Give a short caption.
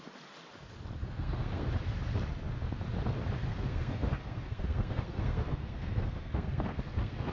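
Strong wind buffeting the microphone over waves breaking and splashing against a rocky lakeshore.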